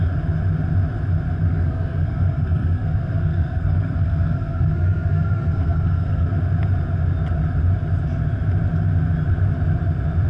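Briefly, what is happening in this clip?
Steady low rumble of airflow and engine noise inside the flight deck of an Airbus A330-200 on final approach.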